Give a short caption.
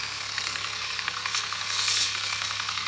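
Massey Ferguson 247 tractor's three-cylinder diesel engine running steadily as the tractor drives past.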